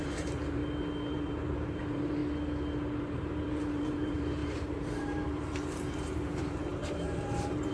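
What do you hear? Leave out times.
Ship's machinery running: a steady low hum with a constant droning tone, unchanging throughout, with a few faint clicks.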